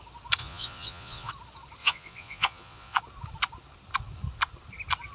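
Close-miked chewing: sharp wet mouth clicks and smacks at about two a second as a man chews fresh herb leaves, with faint bird chirps behind.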